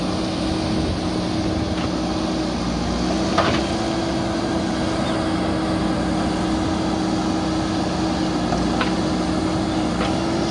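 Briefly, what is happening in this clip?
JCB 3DX backhoe loader's diesel engine running steadily under load while the backhoe digs. A few sharp knocks sound over it.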